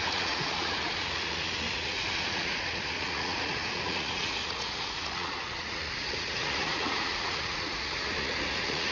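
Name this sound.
waves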